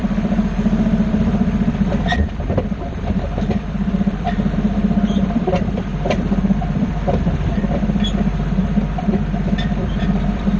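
Tractor engine running steadily while it pulls a loaded wagon, with sharp scattered clanks and knocks from the wagon and the tools lying in its dirt load.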